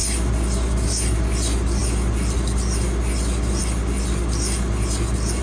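Steel knife blade (Benchmade Mini Griptilian, 154CM steel) stroked back and forth across a wet Pride Abrasives 6000-grit water stone, a repeated scraping hiss with each pass. A steady low hum runs underneath.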